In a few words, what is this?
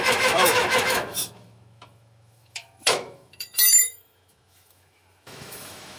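engine starter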